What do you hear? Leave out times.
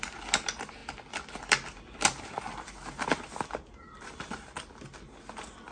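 Irregular crinkling and tearing of handled packaging, like plastic or paper being crumpled and opened.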